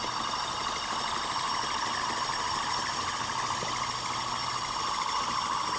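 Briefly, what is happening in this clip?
Small homemade Stirling engine running steadily on spirit-lamp heat: an even, soft mechanical whir from its spinning flywheel, pistons and connecting rods.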